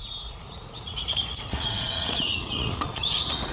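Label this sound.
birds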